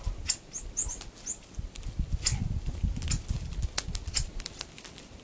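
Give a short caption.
Small birds pecking and hopping on seed close by: rapid, irregular clicks and taps of beaks and feet in the seed.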